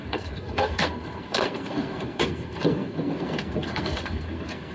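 Handling noise from hand-wiring a house electrical circuit: an insulated wire pushed through plastic boxes and raceway and worked into a wall switch, with about seven irregular, sharp clicks and scrapes of wire and plastic.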